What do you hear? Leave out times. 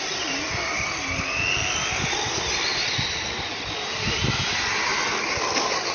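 Radio-controlled touring cars racing round a dirt track, their motors whining high and gliding up and down in pitch as the cars accelerate and slow for the corners.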